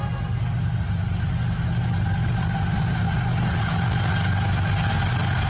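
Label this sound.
diesel locomotive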